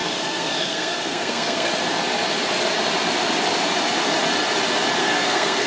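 iRobot Roomba 535 robot vacuum running on carpet with a steady whirring hum of its brushes and suction fan. It grows slightly louder as it drives closer. The machine is running normally, with its bumper sensor repaired.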